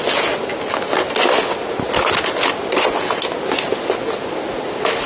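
Paper and packaging being handled and sorted by hand, rustling and crinkling in irregular short crackles.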